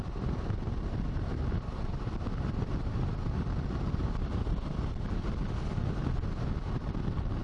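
Steady wind rush and road noise from a Kawasaki Versys 650 motorcycle riding at cruising speed, with its parallel-twin engine running underneath.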